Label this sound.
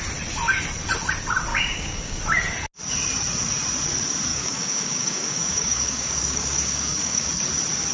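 cockatoo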